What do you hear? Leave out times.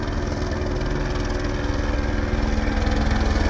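Helicopter flying overhead, its rotor and engine making a steady drone that swells somewhat as it passes close.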